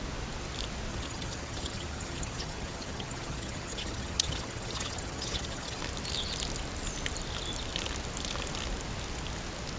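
Red deer stag feeding right at a trail camera: a run of small crisp clicks and crackles as it nibbles and noses at the forest floor, over the camera's steady hiss.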